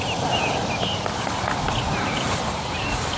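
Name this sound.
ambience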